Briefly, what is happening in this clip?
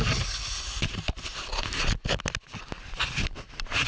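Snowboard sliding and scraping over soft summer snow in swelling and fading waves, with wind rumbling on the camera's microphone.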